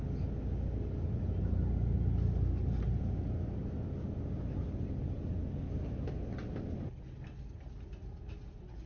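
Shopping cart rolling across a store floor, a steady low rumble with faint rattles, which drops off abruptly about six and a half seconds in.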